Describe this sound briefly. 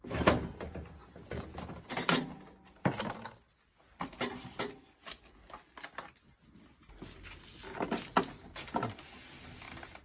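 Manual tray sealer being worked: clunks and knocks from the handle and press lid being brought down and raised, mixed with the rustle and clatter of plastic trays and sealing film.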